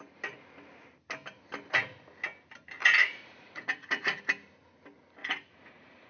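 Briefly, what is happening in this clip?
Metal clinks and knocks of a stainless 2-into-1 exhaust head pipe being worked into place against a Harley-Davidson Dyna's engine, with several stretches of rapid ratchet clicking as the exhaust flange nuts are run on loosely.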